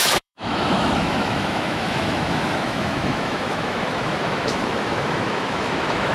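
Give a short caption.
Surf washing onto a sandy beach.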